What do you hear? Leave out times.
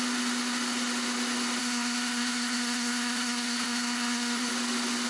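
Household blender running continuously, whirring through a thick mix of cooking oil and liquid laundry detergent for homemade bar soap.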